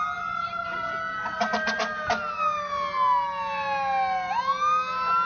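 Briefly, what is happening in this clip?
Several emergency-vehicle sirens wailing at once, their pitches rising and falling out of step with each other.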